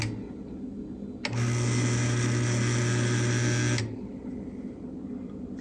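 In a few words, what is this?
sump pump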